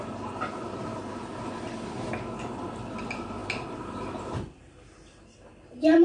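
Instant shrimp noodles being lifted out of broth with a metal fork and spoon: faint wet sounds of noodles and dripping soup, with a few light clicks of the utensils. The sound drops away about four and a half seconds in.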